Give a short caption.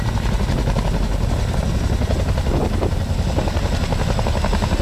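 Boeing CH-47 Chinook tandem-rotor helicopter hovering close by: heavy rotor beat and turbine noise with a steady high whine.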